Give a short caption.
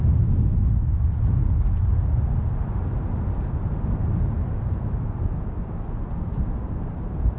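Wind buffeting the camera's microphone: a steady, low, uneven noise that swells and eases.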